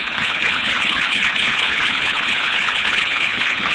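Audience applauding: a dense, steady clatter of many hands clapping after an applause line, on an old recording with a muffled top end.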